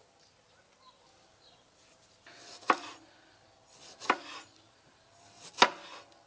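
Knife slicing a tomato on a wooden cutting board: three slices in the second half, each ending in a sharp knock of the blade on the board, about a second and a half apart.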